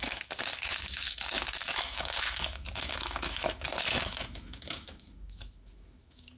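Foil wrapper of a Magic: The Gathering collector booster pack being torn open and crinkled by hand, a dense crackling that stops about four and a half seconds in.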